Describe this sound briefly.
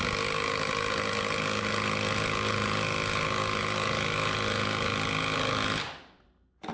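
Cordless impact driver driving a fastener through a garage door flag bracket into the wooden door jamb: two short bursts.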